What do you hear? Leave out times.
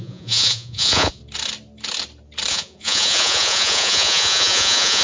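Cordless impact driver working a screw in the metal housing of a rice-hull blower.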